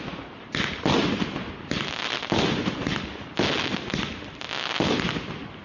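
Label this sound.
firework cake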